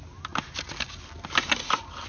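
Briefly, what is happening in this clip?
Scattered small clicks, taps and scrapes of hard plastic trim and a wiring connector being handled by gloved hands, as the electrical plug under a car's rear-console AC vent panel is worked loose.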